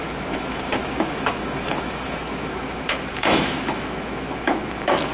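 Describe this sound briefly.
Plastic push-pin retainers on a car's radiator shroud being pried up and popped out with a metal forked trim tool: scattered sharp clicks and snaps.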